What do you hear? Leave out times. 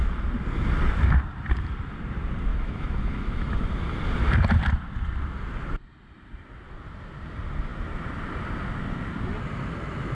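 Class IV whitewater rapids rushing loudly around a kayak, heard close up with water splashing on the microphone and several sharp knocks.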